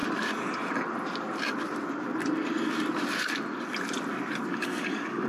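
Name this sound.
chewing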